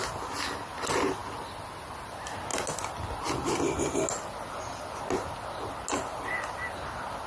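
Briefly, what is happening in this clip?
Fingertips tapping on an ASUS laptop's screen and casing: light, irregular clicks.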